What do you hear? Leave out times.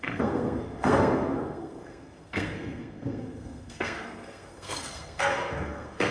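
Irregular thuds and knocks, about ten of them, of long wooden rolling pins and phyllo dough sheets striking a baklava workbench, each ringing out in a large echoing room.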